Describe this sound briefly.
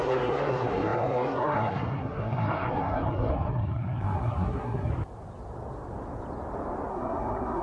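Mitsubishi F-2B fighter's single F110 turbofan engine on landing approach with gear down: a loud jet roar with a high whine that dips, climbs and falls again as the jet comes closer.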